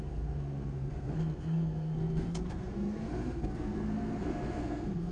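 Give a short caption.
Classic rally car's engine heard from inside the cockpit at speed on a gravel stage, revving up and dropping back again and again through gear changes and lifts. Sharp clicks of gravel hitting the underbody are scattered throughout.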